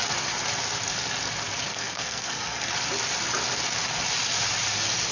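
Onion, capsicum and sauces sizzling in a hot pan as cornflour slurry is poured in and stirred: a steady frying hiss that swells a little about four seconds in.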